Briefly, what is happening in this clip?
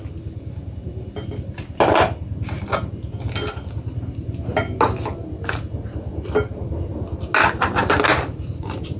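Plastic tubs and a white plastic serving fork clinking, tapping and scraping against a clear glass mixing bowl as shredded vegetables are tipped in and tossed together. The taps are irregular.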